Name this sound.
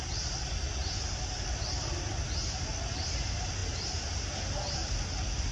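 insect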